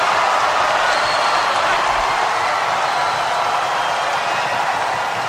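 Large arena crowd reacting to a line of an in-ring rap: a dense, steady wall of crowd noise that eases off slightly toward the end.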